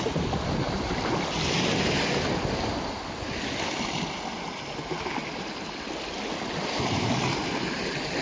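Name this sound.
sea waves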